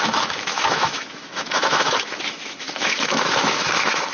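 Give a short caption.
Irregular rustling, scraping and crinkling handling noise close to the microphone, as hands rub over a fabric kit bag and the camera is moved. Many small uneven clicks and rubs, no steady sound.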